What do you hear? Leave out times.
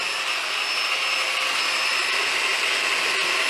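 Festool Domino joiner running steadily as it cuts mortises for domino tenons in a pine board. Its motor whine dips briefly in pitch and level a few times.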